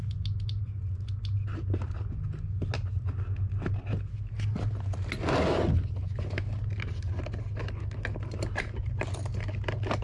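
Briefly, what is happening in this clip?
Tools being handled and packed away: irregular scrapes, clunks and rustles of a cordless drill and a tool bag being picked up and moved, over the steady low hum of the air handler running with its new electric heat strip.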